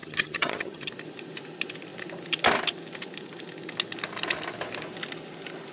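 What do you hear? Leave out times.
Eggs being cracked into a frying pan on a camp stove.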